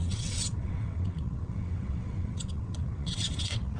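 Plastic katana being slid into the plastic scabbard on the back of a NECA Leonardo action figure. There is a short scraping rub near the start, then a few light plastic ticks and taps as the sword is seated and the figure is handled.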